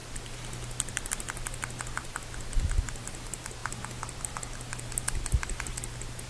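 A dropper bottle of pink acrylic miniature paint being shaken, the mixing ball inside rattling in quick, irregular clicks.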